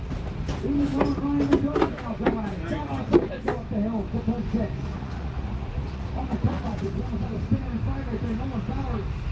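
People talking in the background, with a few sharp knocks and clinks in the first half, over a steady low rumble.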